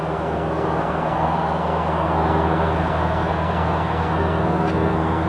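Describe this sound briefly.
Boeing 787 Dreamliner's Rolls-Royce Trent 1000 jet engines running at taxi idle as the airliner rolls slowly.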